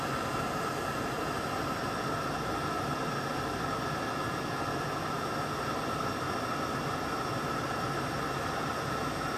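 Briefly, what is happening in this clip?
Airbus ACH135 helicopter's twin turbine engines running steadily: a constant high whine over an even rushing noise.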